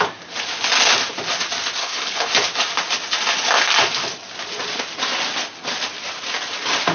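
Bubble-wrap bag crinkling and crackling as hands pull and fold it open, in irregular bursts with a few louder crackles, growing softer over the last few seconds.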